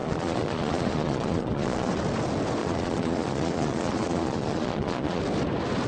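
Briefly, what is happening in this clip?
Heavy tracked excavator running under load while its hydraulic demolition pulverizer crushes concrete railway sleepers: a steady, dense machinery noise mixed with the crunch and grinding of breaking concrete.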